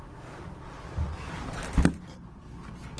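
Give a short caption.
Handling knocks and a series of sharp single clicks at a gas water heater's control valve as the pilot is relit.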